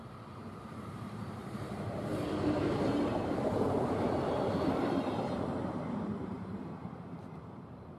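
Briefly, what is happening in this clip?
DB Class 643 Talent diesel multiple unit passing close by.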